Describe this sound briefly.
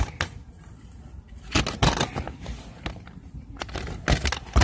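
Plastic DVD cases being handled close to the microphone: irregular clicks, snaps and rustling scrapes, with short pauses between.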